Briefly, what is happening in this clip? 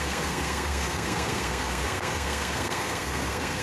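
Steady hiss of rain, with sharp knocks of a cleaver blade on a plastic cutting board as vegetables are chopped.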